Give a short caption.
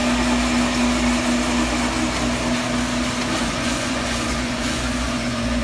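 Large engine lathe running at a steady speed: a constant mechanical hum with one strong unchanging tone over a wide wash of machine noise.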